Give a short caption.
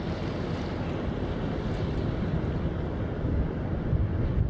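An inland motor tanker barge passing close by: water rushing along its steel hull over a low rumble, slowly growing louder. Wind buffets the microphone throughout.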